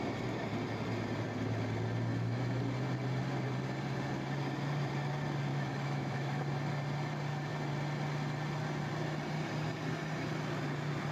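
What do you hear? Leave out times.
Philco countertop blender switching on and running steadily, its motor pureeing a full jar of whole blackberries with a little water.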